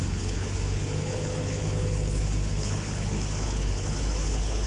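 Diesel engine of a Volvo wheeled excavator running steadily with a low drone as the machine works its boom and bucket.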